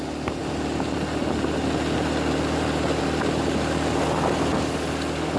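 A vehicle's engine running at a steady speed while travelling along a road: a constant hum with road noise.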